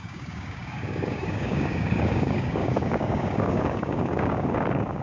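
Motorcycles riding along a rough lane: engine noise mixed with wind rushing over the microphone, growing louder about a second in.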